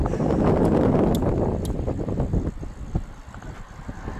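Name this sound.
wind noise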